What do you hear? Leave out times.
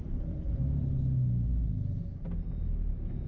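Low, steady engine and road rumble inside the cab of a work truck driving on a motorway, with a few light rattling clicks.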